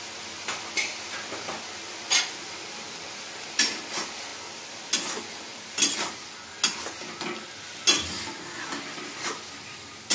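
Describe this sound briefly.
Metal spatula scraping and clicking against a wok as mushrooms are stirred, over a steady sizzle of frying.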